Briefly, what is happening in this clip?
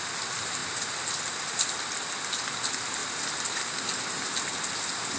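Heavy thunderstorm rain falling steadily.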